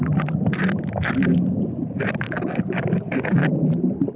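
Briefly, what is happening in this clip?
Pool water sloshing and gurgling around a phone in a waterproof pouch held underwater, heard muffled, with short splashes throughout.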